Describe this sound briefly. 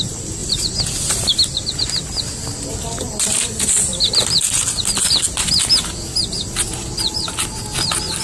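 Baby chicks peeping.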